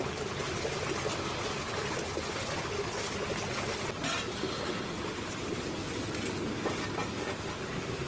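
Steady rushing outdoor ambient noise picked up by a camcorder's built-in microphone, with a short sharp click about four seconds in and a fainter one near the end.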